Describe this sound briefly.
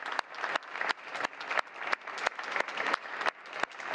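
Audience applauding.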